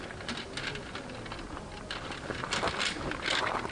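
Tent fabric rustling and crinkling as it is handled, mixed with shoes scuffing and crunching on gravel, in short scattered scrapes with a quieter stretch about a second in.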